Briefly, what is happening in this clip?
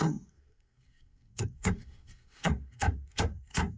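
Axe poll hammering on wooden planks, nailing the seat boards onto a log bench.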